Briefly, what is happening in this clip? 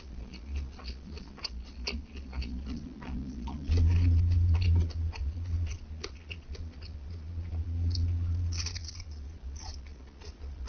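Close-miked mouth sounds of eating rice with fried shrimp and sambal matah by hand: chewing and crunching with many small wet clicks throughout.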